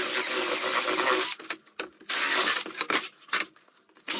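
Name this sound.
drill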